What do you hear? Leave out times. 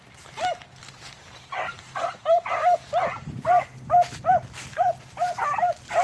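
Two beagles giving mouth on a rabbit's track.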